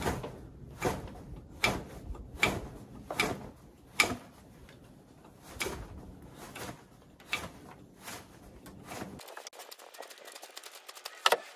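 Knife blade whittling a stick of wood by hand: a steady series of sharp shaving strokes, a little under a second apart. Near the end they give way to quicker, lighter scraping.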